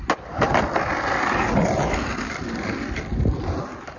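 Skateboard coming down a set of concrete stairs: one sharp clack as the board hits the ground, two quicker clacks just after, then its wheels rolling on pavement for a few seconds and fading out.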